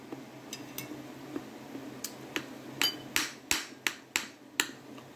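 A metal spoon clinking against a plate as food is scooped up: about a dozen sharp clinks, sparse at first, then quicker and louder from about halfway through.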